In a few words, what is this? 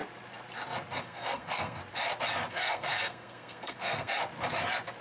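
file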